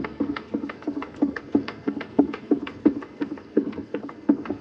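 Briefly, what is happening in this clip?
Metal clinks and knocks as the chamfer mill on its arbor is handled and fitted into the benchtop milling machine's Jacobs drill chuck.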